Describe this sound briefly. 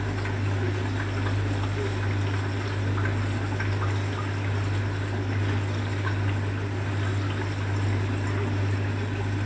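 Hotpoint WMA30 washing machine in its final rinse, with the drum paused between tumbles: water trickles and splashes in the drum over a steady low hum.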